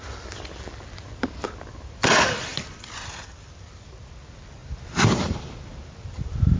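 37 mm launcher firing a 3D-printed fin-stabilized projectile: one sharp bang about two seconds in, then a second, shorter bang about three seconds later.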